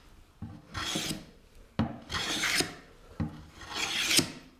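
Hand plane shaving the edge of a wooden board: several strokes about a second and a half apart, each a short swishing cut.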